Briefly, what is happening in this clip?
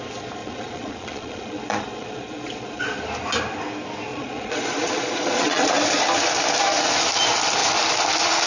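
A pot of spaghetti boiling with a low, steady bubbling and a couple of light clicks.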